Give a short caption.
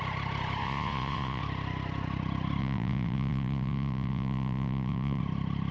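A 2012 Triumph Daytona 675R's 675 cc inline three-cylinder engine idling steadily.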